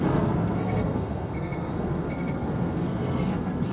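Steady low rumble of a car's engine and tyres on the road, heard from inside the cabin while driving. Three faint short high beeps sound in the first half.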